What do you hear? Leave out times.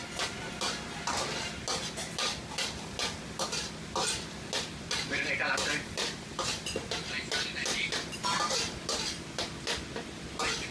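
Metal spatula scraping and clinking against an aluminium wok in quick strokes as food is stir-fried, with a frying sizzle underneath.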